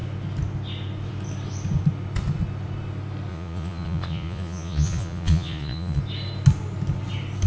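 Scattered faint computer mouse clicks and a few keyboard key presses over a steady low electrical hum.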